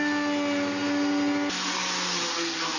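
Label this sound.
router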